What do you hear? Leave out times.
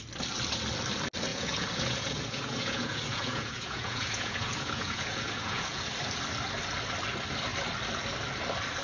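Used engine oil mixed with engine flush poured from a drain pan through a funnel into a storage jug.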